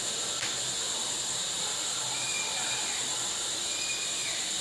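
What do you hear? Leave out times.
Steady low-level high-pitched hiss of background noise.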